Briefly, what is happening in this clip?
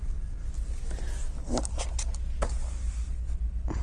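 Quilt-block fabric pieces being handled: a few soft rustles and light clicks over a steady low hum.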